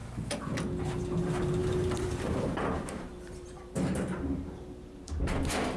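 Hydraulic elevator car doors sliding shut, ending in a heavy thud near the end as they close, with a steady hum in the background.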